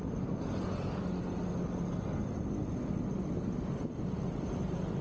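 Road traffic noise from motor vehicles on a busy road: a steady, loud engine rumble.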